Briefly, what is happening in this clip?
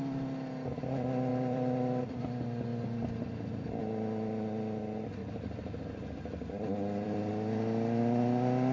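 Kawasaki Ninja ZX-4RR's inline-four engine through an SC Project exhaust, ridden through the gears.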